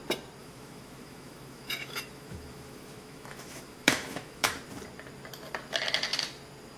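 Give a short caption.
Kitchen utensils knocking and clinking on a soup pot and a jar of bouillon powder: a few sharp knocks.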